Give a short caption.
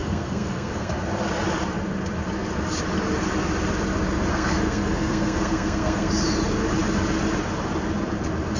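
A truck's engine running steadily under way, heard from inside the cab, with road and tyre noise.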